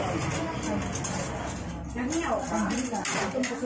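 Plates and serving utensils clinking as food is dished out at a table, over people talking; a sharper clink comes near the end.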